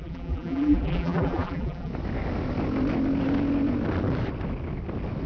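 Husqvarna dirt bike engine under way, its note held steady for stretches and easing between them as the throttle changes. Wind buffets the helmet-mounted microphone, and there are short knocks from the rough track.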